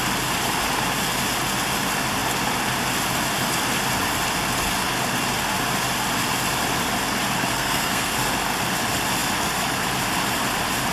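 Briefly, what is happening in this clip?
Shuttle bus engine idling steadily, heard from inside the bus.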